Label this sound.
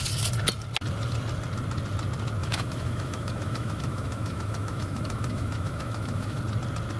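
cloth wiping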